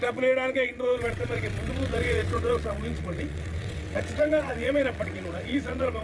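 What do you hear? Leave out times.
A man speaking Telugu in an address to press microphones, over a steady low rumble.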